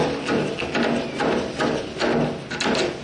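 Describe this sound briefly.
Hand screwdriver tightening the mounting screws of a cylindrical doorknob lock: a run of small irregular metal clicks and scrapes as the screw is turned.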